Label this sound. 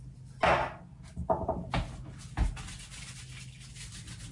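hands rubbing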